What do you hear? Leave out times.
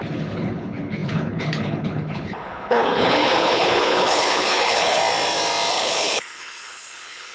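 A run of metal-fabrication sounds with sudden cuts between them.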